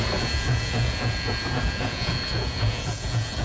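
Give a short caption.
Passenger train behind Tangshan-built steam locomotive #3025 rolling past, its wheels clicking over the rail joints with a steady high wheel squeal. The sound fades as the train moves away.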